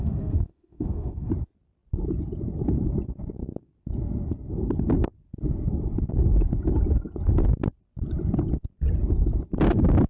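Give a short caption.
Water gurgling and sloshing, muffled and low, heard through a camera held underwater, cutting out again and again in short gaps.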